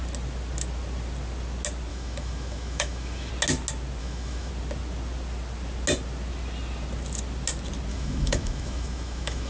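Metal pick working the pins of a brass pin-tumbler lock cylinder under tension: scattered, irregular sharp clicks and ticks, about ten in all, over a faint low hum.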